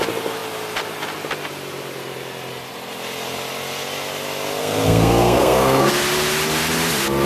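Aprilia SXV 550 supermoto's V-twin through a titanium Akrapovic exhaust. The engine comes off the throttle with a few sharp pops and runs quieter for a couple of seconds. Revs then climb steadily from about three seconds in as the bike accelerates hard, with a brief cut for a quick upshift near the end.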